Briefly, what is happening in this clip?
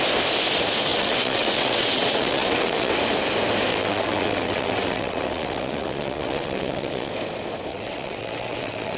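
Wind rushing over the microphone of a moving vehicle, with a low steady engine hum underneath.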